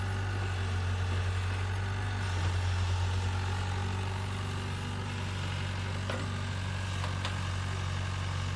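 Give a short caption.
Compact crawler excavator's diesel engine running steadily under light working load, a deep even hum that swells a little now and then as the arm and bucket dig.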